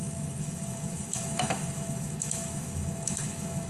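Computer mouse clicking, about six sharp clicks, several in quick pairs like double-clicks, over a faint steady low hum.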